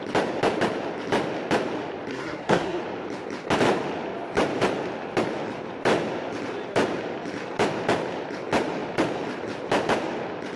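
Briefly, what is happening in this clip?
Aerial fireworks going off in quick succession.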